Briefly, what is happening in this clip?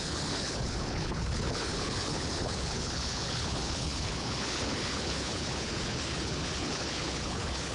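Steady wind buffeting the microphone over the rush of sea water along the hull of a moving boat.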